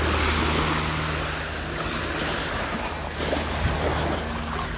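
Small waves washing on a sandy shore, with wind on the microphone. A steady low motor hum, typical of a boat engine running on the bay, sits underneath.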